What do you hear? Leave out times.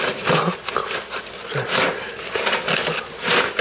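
Handling and rummaging noise: irregular knocks, clicks and rustles as things are moved about, with a few louder knocks scattered through.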